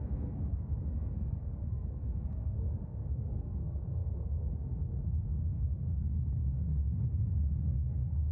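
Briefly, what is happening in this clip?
Rapid Marine Liner electric train running over a steel truss railway bridge, heard from inside the carriage.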